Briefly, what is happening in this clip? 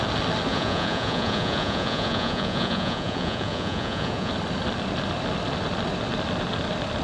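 Motorcycle engine running at road speed with wind noise rushing over the camera. The engine note shifts slightly in pitch as the speed changes.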